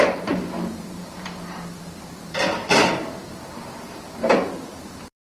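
Countertop toaster oven's hinged glass door being worked. A sharp metal clunk comes about a third of half a second in, two more clunks follow around two and a half seconds in, and another comes near the end, over a low steady hum. The sound then cuts off suddenly.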